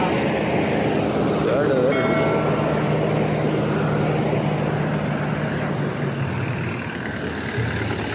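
Diesel engine of a heavily loaded multi-axle lorry running with a steady low drone, its note dropping lower about seven or seven seconds in. A short horn toot sounds about two seconds in.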